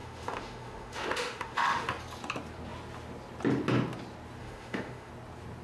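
Hand-tool handling noise: a screwdriver and hands knocking and clicking against the Ninebot Mini's control board plate and frame in a series of separate knocks, the loudest about one and a half and three and a half seconds in.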